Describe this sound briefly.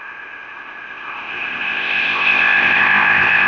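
Class 66 diesel-electric freight locomotive, with its two-stroke V12 diesel, approaching along the line. The engine and wheel noise grow steadily louder.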